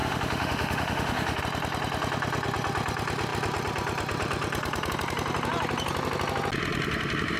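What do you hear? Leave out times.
Single-cylinder diesel engine of a two-wheel walking tractor running under load with a fast, steady chugging as it hauls a trailer of rice sacks.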